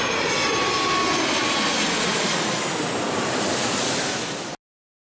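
Jet airliner flying past: a steady rush of engine noise with a faint falling whine, cutting off abruptly near the end.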